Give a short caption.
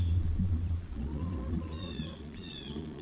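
A flock of hens foraging, with soft calls and five short bursts of high, falling chirps.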